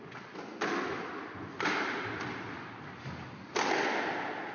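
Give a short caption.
Squash ball struck by rackets and smacking off the court walls: several sharp hits at uneven spacing, each trailing off in the court's echo.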